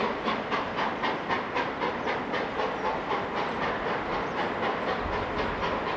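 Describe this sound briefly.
Steam locomotive working a train of coaches out of the station.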